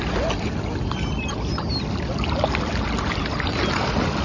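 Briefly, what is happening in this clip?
Water splashing and churning as a dense flock of whooper swans, mallards and coots paddles and jostles.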